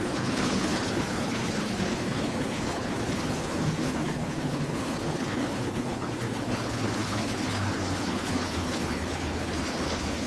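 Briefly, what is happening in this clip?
Steady rushing noise of wind and water.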